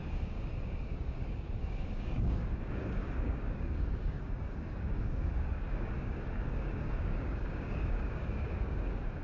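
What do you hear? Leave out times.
Strong wind buffeting the microphone: a steady, low rumbling roar.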